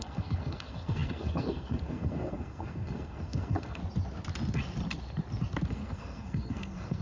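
Horse hoofbeats on an all-weather arena surface: a run of irregular, dull thuds from a horse cantering.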